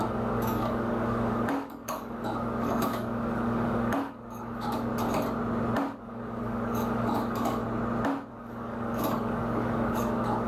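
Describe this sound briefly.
Rapid clinking and clanking of metal hand tools, sped up in time lapse, as a C-clamp is cranked down on a socket to press a caster bearing into its housing, over a steady low hum.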